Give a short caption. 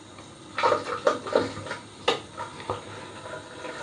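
Three-blade cartridge razor scraping through a month's growth of hair on the scalp: a quiet run of small scratchy crackles, stroke after stroke.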